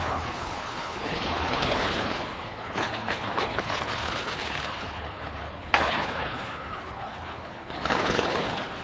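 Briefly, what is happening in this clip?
A fireworks display going off: sharp bangs.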